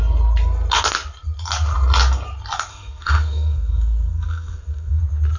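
Crisp cracker (kerupuk) being bitten and chewed with the mouth open, a run of loud crunches between about a half and three and a half seconds in, then softer chewing. A steady low hum runs underneath.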